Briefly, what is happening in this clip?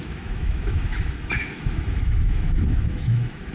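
Low, uneven rumble of wind buffeting the microphone, rising and falling in gusts.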